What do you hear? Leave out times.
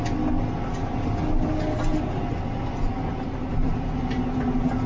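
Tractor engine running steadily, heard from inside the cab, with a few sharp knocks and rattles as the tractor jolts over rough pasture.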